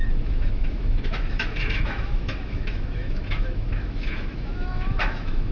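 Irregular light clicks and taps over a steady low rumble, with faint distant voices of a crowd on a metal cliffside stairway.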